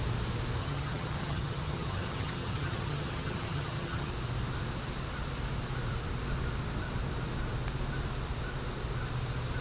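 Wood fire burning in a fire pit, with a few faint crackles, over a steady low rumble.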